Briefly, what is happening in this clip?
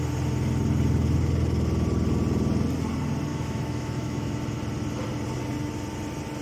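Hydraulic hay press baler running.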